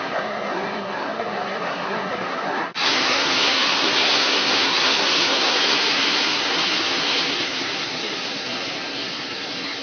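Muddy floodwater rushing loudly in a creek in flood, a steady whitewater rush. About two and a half seconds in it breaks off at a cut and resumes brighter and hissier.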